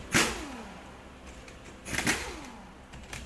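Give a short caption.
Pistol-grip air impact wrench fired in about five short bursts, each trailing off in a falling whine as the tool spins down, running out the bolts that hold a 4R75E transmission's front pump together.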